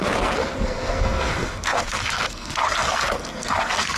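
Hands washing in shallow swamp water: a series of splashes and trickles as water is scooped and sloshed over the hands.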